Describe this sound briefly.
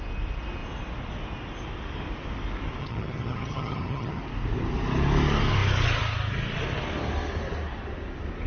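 City side-street ambience: a steady traffic hum.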